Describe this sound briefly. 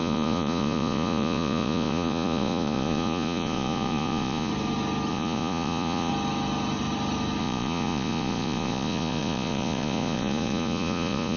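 A steady mechanical hum from a running motor, even in level and pitch throughout.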